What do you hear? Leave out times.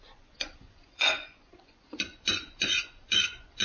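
Metal cutlery clinking and scraping against a dinner plate while a meal is cut up and eaten. A string of sharp clicks.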